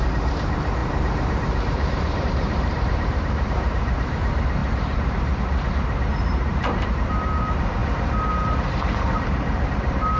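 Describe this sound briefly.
Heavy diesel machinery running with a steady low drone while a wheeled excavator travels toward a lowboy trailer.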